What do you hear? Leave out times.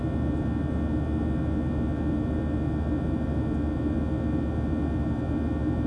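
Cabin noise of a Boeing 737-800 in its climb, heard from a window seat beside the wing: the CFM56-7B turbofan runs steadily, a constant low rumble and hum with several steady high whining tones over it.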